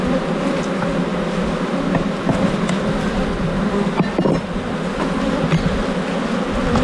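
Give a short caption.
Honeybees buzzing over an open hive, a steady wavering hum.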